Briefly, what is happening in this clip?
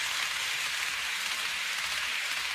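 HO-scale model train cars rolling over sectional track close by: a steady hissing rattle of metal wheels on the rails.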